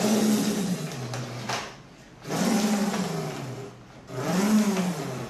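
A man's voice imitating a pull-started motor or power saw, three rising-and-falling "vrrrm" sounds, as the vacuum cleaner's power cord is yanked out hard three times.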